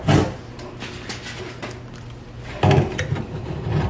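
Utility knife blade scraping and cutting through the caulk seal along a sink's rim, loosening the sink for removal: a sharp stroke near the start, faint scratches, then a longer run of scraping about three seconds in.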